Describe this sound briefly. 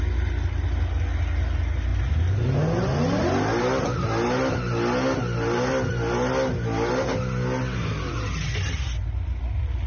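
Bolt-on-modified 2017 Ford Mustang GT's 5.0 L V8 idling.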